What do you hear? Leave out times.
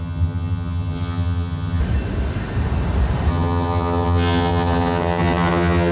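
Freight train approaching behind two diesel locomotives: their engine rumble and wheel noise grow steadily louder.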